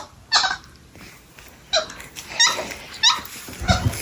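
Capuchin monkey giving a series of short, high-pitched chirps and squeaks, with a soft thump just after three and a half seconds in.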